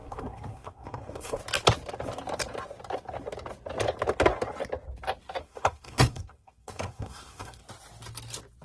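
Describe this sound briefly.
Acrylic cutting plates and a metal cutting die being handled and set down.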